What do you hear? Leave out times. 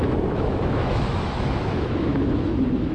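Wind noise on a skydiver's camera microphone from the airflow while descending under an open parachute canopy.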